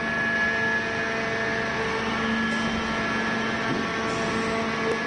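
Hydraulic power unit of a 3000-ton free forging press running with a steady, unchanging hum and whine made of several tones.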